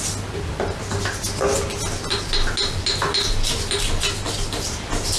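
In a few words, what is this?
toothbrush scrubbing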